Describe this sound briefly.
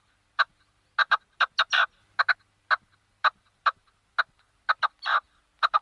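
Red-legged partridge calling.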